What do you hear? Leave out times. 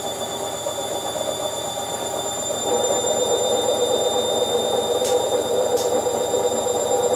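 Indesit front-loading washing machine running, with a high motor whine that rises slowly in pitch over a steady hum.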